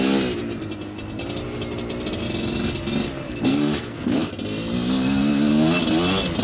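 GPX TSE250R dirt bike's single-cylinder engine revving up and down as the throttle is worked on a trail ride, with two sharp loud blips a little past halfway and a longer held rev near the end.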